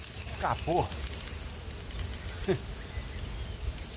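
Steady high-pitched insect chirring that breaks up near the end, over a low rumble, with a couple of short falling voice-like sounds about a second in and again near three seconds in.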